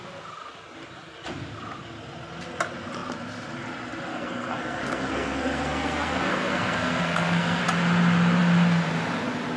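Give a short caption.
A motor vehicle engine runs nearby.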